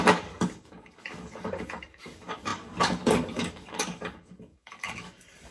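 Irregular clicks, knocks and rustling as a seatbelt retractor and its webbing are handled and pushed into place against a metal floor bracket. The loudest knocks come right at the start and again around two and a half seconds in.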